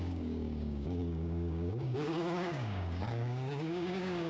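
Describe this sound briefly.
Rally car engines on a gravel stage, revved hard, the pitch climbing through each gear and dropping at every shift or lift. Tyres hiss and crunch on loose gravel underneath. The sound changes abruptly a few times as it moves from one car to the next.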